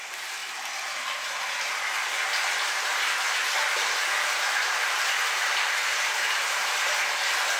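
Water pouring from a hose into a 1,000-gallon underground water tank: a steady splashing rush that grows louder about a second in, then holds.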